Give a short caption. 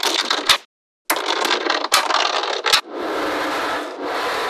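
Small metal magnetic balls clicking sharply together as strips are snapped into place, five or six clicks with a light rattle between them.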